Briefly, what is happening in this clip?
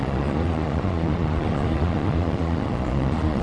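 A steady low rumble of heavy vehicle noise, even and unbroken, with no distinct passes or other events standing out.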